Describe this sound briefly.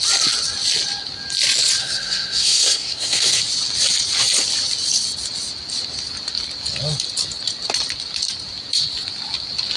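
Nylon tent fabric rustling and crinkling in quick repeated bursts as it is spread out and tugged by hand.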